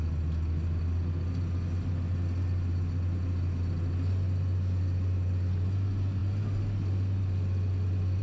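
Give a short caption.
Tractor engine running steadily under load, a loud low drone heard from inside the closed cab.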